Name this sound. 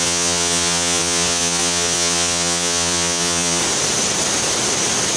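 waterfall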